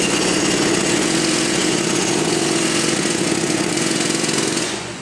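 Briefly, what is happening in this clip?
Pneumatic jackhammer, run off a tow-behind Ingersoll Rand air compressor, breaking up a concrete curb.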